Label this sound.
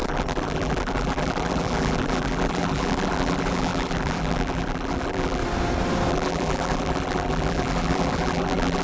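motorcycle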